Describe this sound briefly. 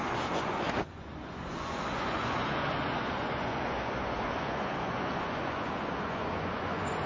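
City street traffic.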